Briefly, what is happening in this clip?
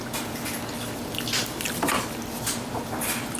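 Baby eating with her fingers in her mouth: small wet mouth clicks and smacks.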